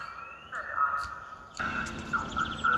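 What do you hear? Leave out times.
Fire-brigade van's roof loudspeaker broadcasting a coronavirus warning announcement: an amplified voice in short phrases, tinny and narrow-sounding.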